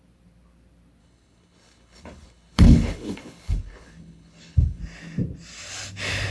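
After about two seconds of near silence, one sharp thump, followed by a few softer knocks and rustling.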